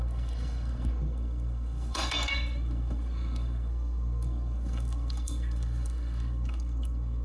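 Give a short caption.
Gatte being stirred into yogurt gravy in a non-stick pan with a silicone spatula: soft squelching and scraping.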